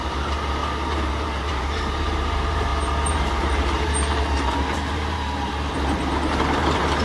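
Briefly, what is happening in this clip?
Engines of a dump truck and a small bulldozer running steadily.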